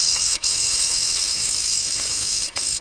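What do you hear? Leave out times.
Bow saw cutting through a mahogany block, a steady rasp of the teeth through the wood.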